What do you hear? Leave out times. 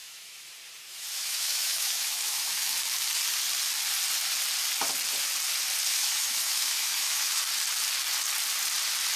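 Sliced bell peppers and red onion sizzling in a nonstick frying pan while a wooden spatula stirs them, knocking and scraping against the pan now and then.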